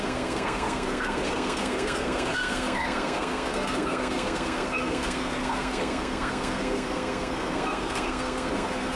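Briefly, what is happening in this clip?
JR Kyushu 713 series AC electric multiple unit running at a steady speed, heard from inside the car: a constant rumble of wheels on rail with a steady electrical hum and scattered faint clicks from the track.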